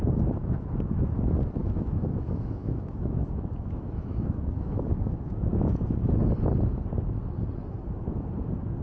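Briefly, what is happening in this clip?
Wind buffeting the microphone in gusts.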